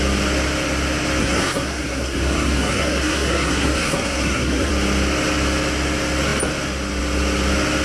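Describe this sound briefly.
Putzmeister truck-mounted concrete line pump running under load.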